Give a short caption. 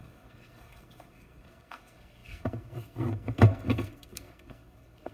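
Handling noises of a stainless-steel mixer jar full of dry spices: short clinks and knocks as the contents are pressed down by hand.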